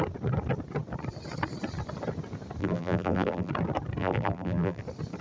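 Wind buffeting the phone's microphone in uneven gusts over the rush of spray and water along the hull of a boat under way at sea.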